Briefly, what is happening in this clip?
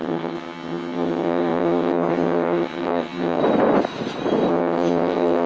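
Union Pacific diesel switch locomotives, a remote-controlled pair, running as they move through the yard.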